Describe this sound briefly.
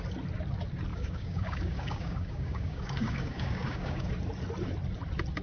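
Seawater lapping and sloshing against the rocks of a breakwater, in uneven surges, over a steady low rumble.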